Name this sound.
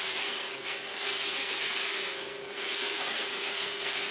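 rustling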